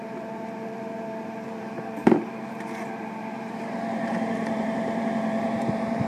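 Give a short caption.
Electric fan running with a steady hum.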